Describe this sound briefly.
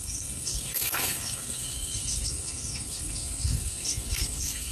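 Insects droning in a steady high thin tone with faint repeated chirps.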